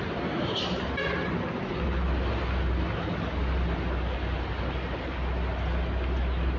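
Water pouring steadily from a jerry can into a car's radiator filler, a continuous splashing hiss over a low rumble. About a second in there is a brief horn-like toot.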